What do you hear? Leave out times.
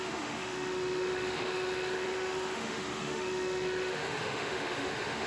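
Hoover Supreme Self-Propelled (Power Drive Supreme) upright vacuum running on carpet with a steady motor whine.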